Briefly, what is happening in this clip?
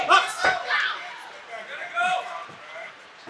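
Voices calling out in the arena.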